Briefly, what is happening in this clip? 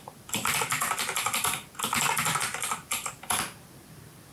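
Computer keyboard typing.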